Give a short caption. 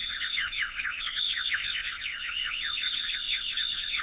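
A few short high chirps.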